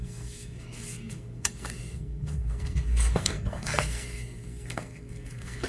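A stack of 1987 Fleer cardboard baseball cards handled and sorted by hand: scattered soft clicks and rustles as the cards slide and tap against each other, with a few dull handling bumps about two to three seconds in.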